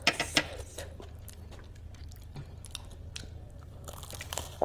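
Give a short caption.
Close-up eating sounds: a person chewing and crunching spoonfuls of ghugni topped with raw onion, with wet mouth clicks and a spoon now and then.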